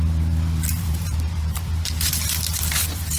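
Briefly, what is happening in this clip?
Dirt and roots scraped and crunched while digging out a metal-detector target, in scattered short scrapes and clicks over a steady low hum.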